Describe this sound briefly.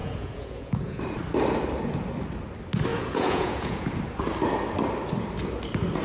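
Tennis rally: a racket striking the ball several times, with the ball bouncing on a clay court and footsteps sliding on the clay, the hits echoing in a large indoor hall.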